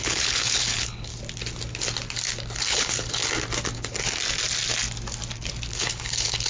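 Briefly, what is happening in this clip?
Foil trading-card pack wrappers crinkling and tearing, with cards rustling as they are handled and dealt onto a pile.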